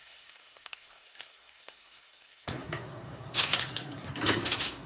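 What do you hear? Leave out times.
A faint, even hiss.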